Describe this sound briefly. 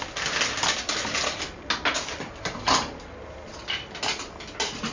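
A plastic bag crinkling while fennel stalks are dropped into a jar, rattling and clicking against its sides.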